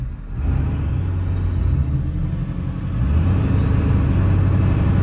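Pickup truck engines idling at a standstill, heard from inside a truck cab: a steady low rumble that grows gradually louder.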